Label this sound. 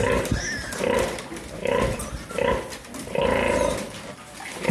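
pig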